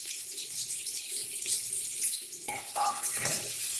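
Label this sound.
frying onions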